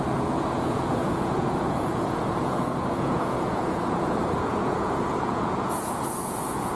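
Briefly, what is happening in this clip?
Commuter trains running through a station: a diesel locomotive's engine and its wheels on the rails make a steady rumble with several held tones.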